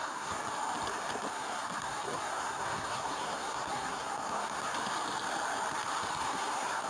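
Garden-scale model train running along its track, heard up close from one of its own cars: a steady rolling and motor noise with many small clicks from the wheels on the rails.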